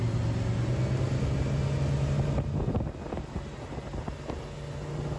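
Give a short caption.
Nautique inboard wake boat under way at speed: a steady engine drone with rushing water from the wake and wind buffeting the microphone.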